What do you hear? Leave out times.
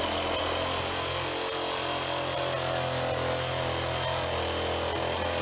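BLACK+DECKER BDCR18N 18 V cordless reciprocating saw running steadily, its wood blade cutting down through a thick pressure-treated timber post.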